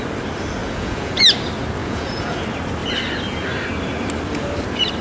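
A short, high chirp-like animal call about one and a half seconds in, with a few fainter ones later, over a steady low outdoor background.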